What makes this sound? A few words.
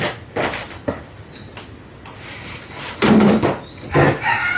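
rooster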